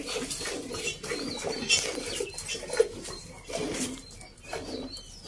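Cow being milked by hand: jets of milk squirting into a steel pot in an even rhythm, about two strokes a second, with low bird cooing behind.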